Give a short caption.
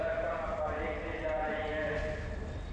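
Passenger train coach in motion: a steady low rumble and the clatter of wheels over the rails, with people's voices in the coach over it.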